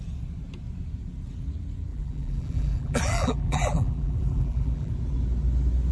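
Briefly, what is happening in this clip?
Steady low road and engine noise inside a moving car.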